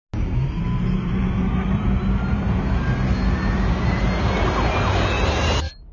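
Loud city traffic din with a heavy low rumble, under a single thin tone that rises slowly and steadily in pitch; the whole sound cuts off abruptly near the end.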